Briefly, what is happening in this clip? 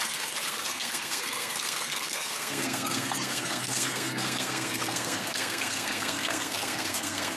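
Steady hiss of rain, flecked with faint ticks.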